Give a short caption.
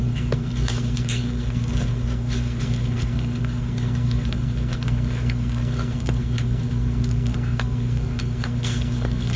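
Steady low hum with a few faint, scattered clicks and light taps.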